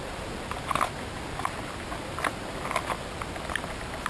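Slow, cautious footsteps through dry fallen leaves and brambles, giving about six separate sharp crackles and twig snaps at irregular intervals.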